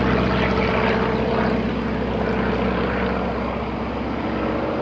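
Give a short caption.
A VL Viima II biplane's Siemens-Halske Sh 14 seven-cylinder radial engine and propeller running steadily in flight.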